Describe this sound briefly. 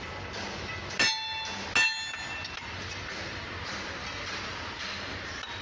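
Sledgehammer blows ringing on the steel of a concrete pump's S-valve (rock valve) assembly as it is knocked loose for removal.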